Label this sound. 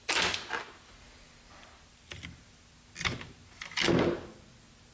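tape peeling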